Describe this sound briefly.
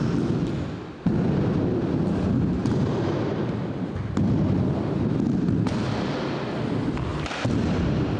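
Inline skate wheels rolling back and forth on a wooden mini ramp.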